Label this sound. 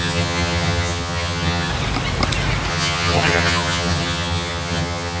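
water splash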